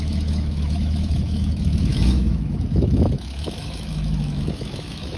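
Classic first-generation Ford Mustang coupe's engine idling steadily, then revving briefly about two and a half seconds in as the car pulls away, and fading as it drives off.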